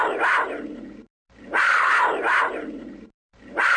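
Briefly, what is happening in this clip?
A big cat snarling, given as a black panther's snarl.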